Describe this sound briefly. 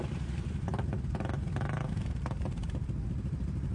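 Quad ATV engine running steadily under load as it churns through a deep mud hole, with irregular splashing and slapping of mud and water from the tyres.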